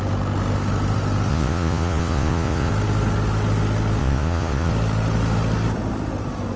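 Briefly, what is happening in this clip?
A tractor's diesel engine runs steadily at road speed with an even, low hum.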